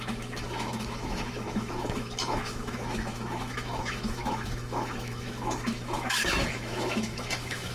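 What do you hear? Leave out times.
Aquarium filter running on a 225-gallon tank, water trickling and dripping back into the tank from a filter that leaks. A steady low hum runs under scattered clunks and clicks of equipment being handled on the tank.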